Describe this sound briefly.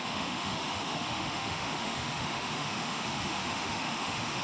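Bhadbhada waterfall in spate, its heavy, muddy flow after rain making a steady rushing wash of water noise.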